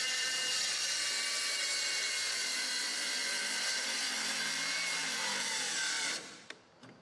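Cordless circular saw with a dull blade cutting through a 2x4, running steadily, then cutting out about six seconds in: the owner guesses the battery has died.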